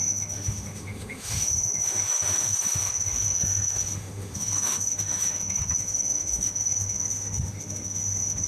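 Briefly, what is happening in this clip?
A cricket trilling steadily at a high pitch, breaking off briefly a few times, over a low steady hum and a few faint clicks.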